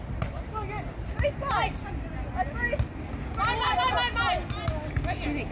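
A beach volleyball being struck during a rally: four sharp slaps of hands on the ball, one to two seconds apart. Voices call out between the hits.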